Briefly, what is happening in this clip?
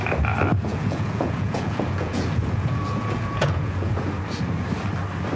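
Footsteps of several people walking, a run of irregular knocks over a steady low hum.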